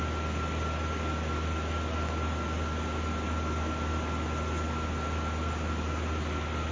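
Steady low hum under an even hiss, with a thin steady high tone above it, unchanging throughout.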